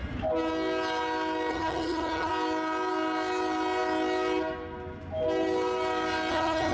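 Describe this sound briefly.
GE B23-7 diesel locomotive sounding its multi-chime Leslie air horn in the grade-crossing pattern.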